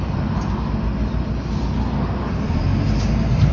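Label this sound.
bus engine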